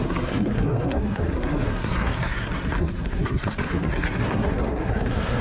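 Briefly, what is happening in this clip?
Mountain bike riding down a dirt freeride trail: wind rushing over the microphone, tyres on dirt, and a continual run of small clicks and rattles from the bike.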